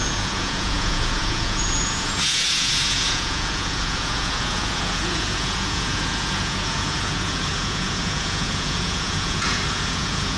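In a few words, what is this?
welding machine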